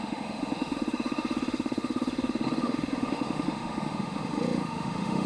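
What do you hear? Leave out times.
Husqvarna TE310R dirt bike's single-cylinder four-stroke engine running under way, its revs rising and falling with the throttle.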